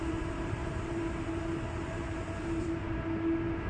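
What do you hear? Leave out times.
Steady drone of work machinery, such as ventilation blowers and air equipment, running inside an enclosed steel compartment, with a strong steady hum.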